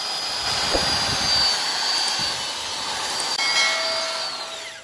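Electric hand drill with a twist bit boring into a wooden plank: a steady high motor whine over the hiss of the bit cutting wood, winding down near the end.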